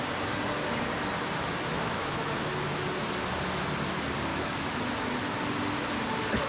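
Steady rushing of a large indoor fountain's water under a faint murmur of distant voices, with one brief knock near the end.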